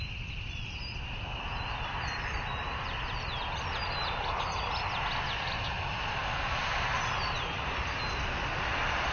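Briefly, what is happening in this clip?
Outdoor ambience: small birds chirp now and then over a steady high hiss and a low rumble.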